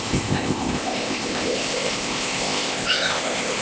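Ocean surf washing through the shallows: a steady, loud rush of water and foam.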